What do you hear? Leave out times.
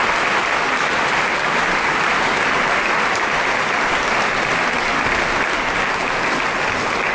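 Audience applauding steadily.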